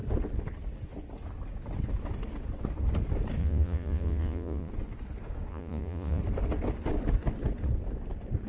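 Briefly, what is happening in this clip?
Wind buffeting an action camera's microphone while a mountain bike rides a rough dirt trail, with tyre noise and frequent knocks and rattles from the bike over bumps. The rumble swells and eases over the ride.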